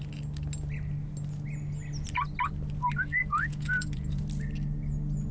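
Birds chirping: short, quick chirps throughout, with a cluster of louder chirps about halfway through, over a steady low hum.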